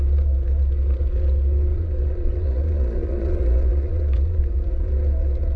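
Electric mountain bike riding along a dirt track: heavy wind and vibration rumble on the action camera's microphone, with a steady motor whine and scattered small clicks from the tyres on gravel.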